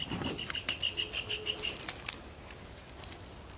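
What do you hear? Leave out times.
A cast net rustling and crackling, with caught fish flapping and slapping in the mesh as they are picked out by hand.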